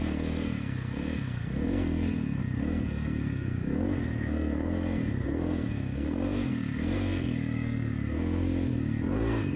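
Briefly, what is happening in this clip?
Honda CRF250 Rally's single-cylinder four-stroke engine, fitted with an FMF PowerCore 4 exhaust, running under way.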